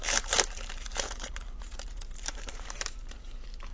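Foil wrapper of a trading-card pack crinkling as it is pulled open, loudest in the first second, followed by fainter rustles and clicks of the cards being handled. A steady low hum runs underneath.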